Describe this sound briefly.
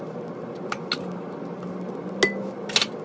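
A measuring cup knocking and scraping against a slow cooker's crock and the serving bowls as thick tomato sauce is ladled out, in scattered sharp clinks.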